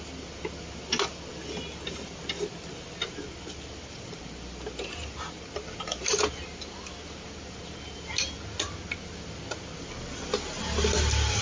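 Hands setting up a sewing machine's thread and fabric at the needle: a handful of sharp, scattered clicks and taps from the machine's parts, the loudest about two-thirds in, over a faint low hum.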